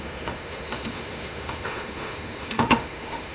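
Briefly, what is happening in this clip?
Scattered metal clinks and knocks of a long T-handle socket wrench against the metal housing of an aerator pump motor as its bolts are tightened.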